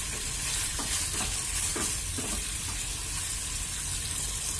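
Chicken wings sizzling in hot barbecue sauce in a frying pan, stirred with a wooden spatula: a few scrapes in the first couple of seconds, then a steady sizzle.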